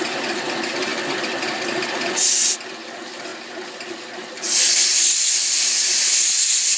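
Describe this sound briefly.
Milling machine spindle turning a boring bar, enlarging a pin hole in a steel plow linkage yoke.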